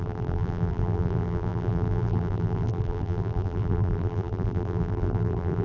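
Steady road and tyre noise inside an electric Tesla's cabin at highway speed on a wet road: a low, even rumble with a light hiss.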